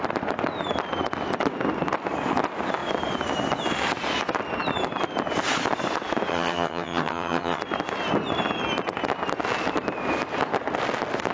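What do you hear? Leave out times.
Dense, continuous New Year's Eve fireworks and firecrackers going off close by, a steady crackling din with many short falling whistles, several at a time and in runs throughout.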